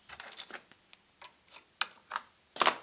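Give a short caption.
Hands handling electrical wires and small parts at a workbench.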